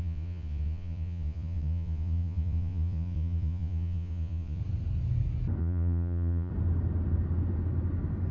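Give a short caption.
Steady low rumble of engine and road noise inside a moving car's cabin.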